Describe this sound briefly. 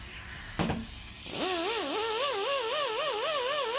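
Air die grinder with an abrasive stone whining and hissing as it sands the band surface of a 4L60-E reverse/low-reverse drum, its pitch wavering with the load.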